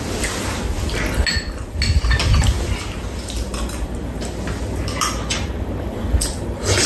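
Metal spoons and chopsticks clinking irregularly against ceramic bowls and a metal serving tray during a meal, with eating noises.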